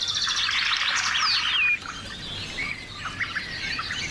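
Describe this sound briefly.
Birdsong chorus: several birds chirping and trilling at once.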